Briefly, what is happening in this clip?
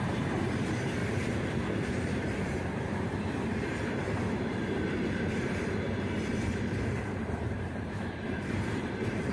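Container flatcars of a long freight train rolling past close by.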